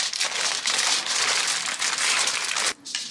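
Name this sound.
aluminium foil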